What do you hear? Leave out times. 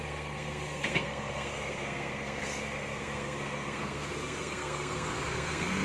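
Heavy diesel engines of a six-wheel crane dump truck and a Komatsu excavator running steadily.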